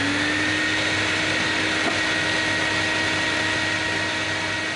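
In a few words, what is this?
vacuum cleaner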